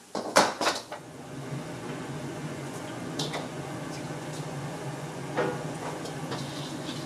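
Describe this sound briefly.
Woks and a steel ladle clanking and scraping on a commercial wok range.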